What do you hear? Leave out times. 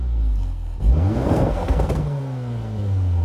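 Porsche Macan T's turbocharged four-cylinder engine being revved through its black sport exhaust.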